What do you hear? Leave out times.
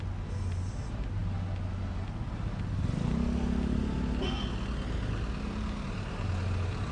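A vehicle engine idling with a steady low hum, over street traffic.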